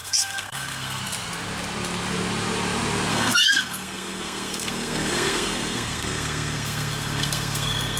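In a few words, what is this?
cat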